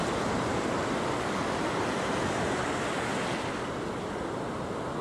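Ocean surf: foaming whitewater washing around the shallows in a steady rush.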